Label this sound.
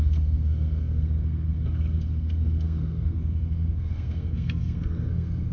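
engine rumble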